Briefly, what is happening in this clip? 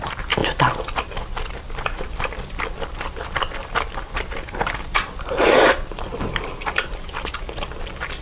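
Close-miked eating of glass noodles: chewing and crunching mouth sounds with many small clicks, and about four louder slurps spread through the clip.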